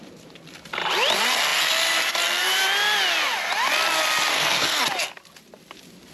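Makita 18-volt cordless electric chainsaw running for about four seconds, starting about a second in. Its motor whine dips in pitch midway as the chain bites into bamboo, then winds down when the trigger is released.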